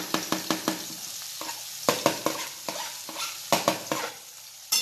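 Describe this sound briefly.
Sliced onions sizzling in hot oil in a wok, with a metal spatula scraping and tapping against the pan as they are stirred.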